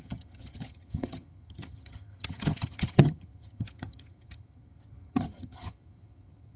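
Thin clear plastic packaging being pulled off and handled, crackling and crinkling in irregular bursts. The loudest crackles come just before the middle, with another short burst near the end, then it goes quiet.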